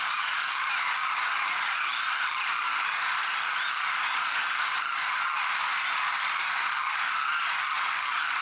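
A large flock of demoiselle cranes calling all at once: a dense, steady din in which no single call stands out.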